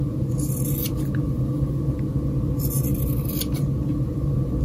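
Small scissors snipping the seam-allowance corners off sewn cotton quilt pieces (easy-corner triangles), three short cuts a second or two apart, over a low steady hum.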